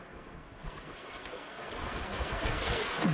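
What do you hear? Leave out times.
Canoe paddles dipping and pulling through river water, with water washing along the hull. A few strokes splash louder than the rest.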